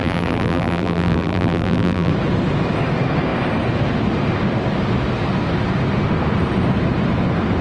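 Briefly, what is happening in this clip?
Jet airliner engines at takeoff power: a loud, steady roar.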